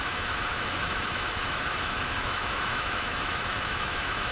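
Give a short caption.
Steady, loud hiss of background noise that does not change.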